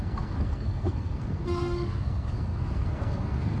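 A short, single vehicle horn toot about halfway through, over the steady rumble of a horse-drawn cart rolling along a busy street.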